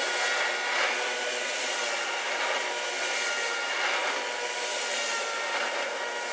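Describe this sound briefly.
Small corded electric rotary lawn mower running as it is pushed over grass.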